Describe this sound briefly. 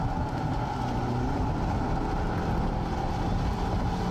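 Car driving, with a steady mix of engine, road and wind noise heard from inside the moving vehicle.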